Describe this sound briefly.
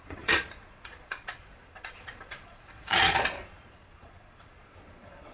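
Metal spoon and cookware knocking: about half a dozen separate clanks and clinks.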